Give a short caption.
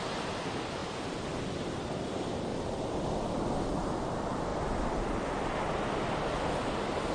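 Small surf breaking and washing up a flat sandy beach.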